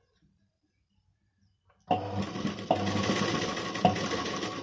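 Sewing machine starting up about two seconds in and running steadily as it stitches a zip into a satin garment, with a sharp click roughly once a second.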